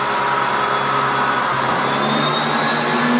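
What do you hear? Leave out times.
Diesel multiple unit pulling away from the platform, its underfloor diesel engines running under power with a steady whine.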